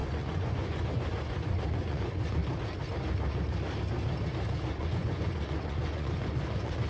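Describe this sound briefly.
LG front-loading washing machine on a high-speed spin, the drum running with a loud, steady rumble and knocking while the cabinet rocks and shifts on the ground under an unbalanced load.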